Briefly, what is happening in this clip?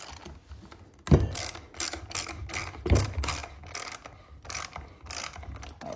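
Ratchet socket wrench on a 19 mm nut, clicking in repeated back-and-forth strokes as the nut holding the buttstock to the buffer tube is loosened.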